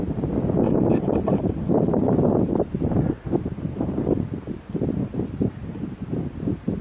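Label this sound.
rifle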